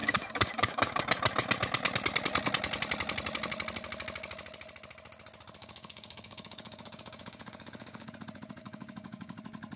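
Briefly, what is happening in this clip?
Petter diesel engine just started by hand, firing in loud regular thuds that quicken as it picks up speed.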